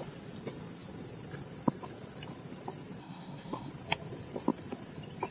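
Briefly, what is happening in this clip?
A steady, high-pitched drone of insects in the forest, faint, with a few soft clicks scattered through it.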